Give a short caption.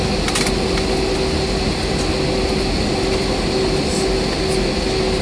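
Airbus A321 cabin noise while taxiing, heard inside the cabin: a steady hum from the idling jet engines and the cabin, with a steady low tone through it and a few faint clicks.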